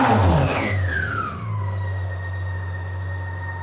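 BMW K1600 GTL's inline-six engine, warm, revved with a quick throttle blip at the start, the revs falling back within about two seconds to a steady idle. It runs evenly and correctly after the faulty cylinder-2 ignition coil and all the spark plugs were replaced, curing a misfire on that cylinder.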